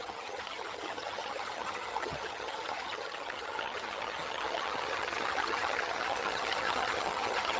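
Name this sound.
pool waterfall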